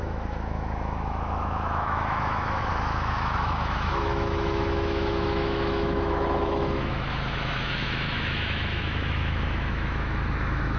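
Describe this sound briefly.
Diesel locomotive horn of an approaching freight train sounding two long blasts in the distance.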